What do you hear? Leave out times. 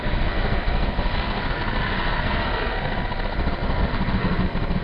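Skateboard wheels rolling fast on asphalt: a steady rolling rumble with wind noise.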